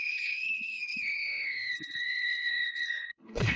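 A girl's long, very high-pitched scream, held on one note that sinks a little in pitch, cuts off suddenly near the end. A short burst of noise follows right after.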